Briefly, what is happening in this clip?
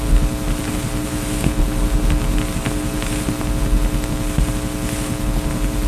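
A steady droning hum with a low rumble, holding one unchanging pitch, with a few faint clicks scattered through it.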